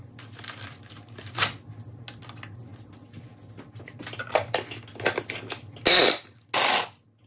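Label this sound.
food processor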